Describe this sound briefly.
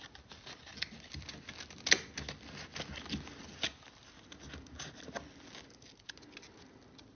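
Sheet of sandpaper crinkling as it is wrapped around a steel tube, and tape being pulled off its roll and torn, with irregular rustling and sharp handling clicks.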